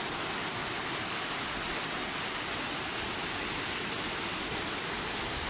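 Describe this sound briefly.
Steady rush of a mountain stream running through a gorge, with a few faint knocks now and then.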